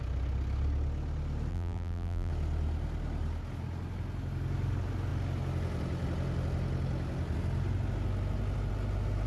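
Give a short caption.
Farm tractor's diesel engine heard from inside the cab, running steadily while pulling a loaded manure spreader across a field.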